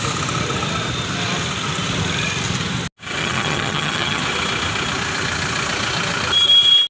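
Street traffic ambience: engines of passing and idling vehicles in a steady, dense mix, broken by a brief cut about two and a half seconds in. Near the end it gets louder for a moment, with a short steady high tone.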